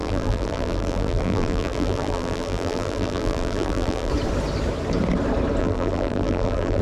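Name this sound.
boat motor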